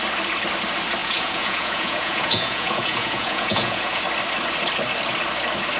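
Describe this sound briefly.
Scattered knocks and handling sounds of a plastic pitcher on a workbench.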